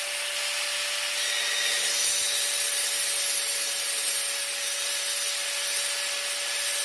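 Small angle grinder with a diamond blade running at full speed and cutting into a ceramic tile: a steady whine over a loud grinding hiss, which stops abruptly near the end.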